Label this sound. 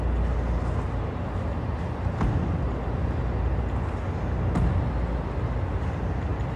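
workout impacts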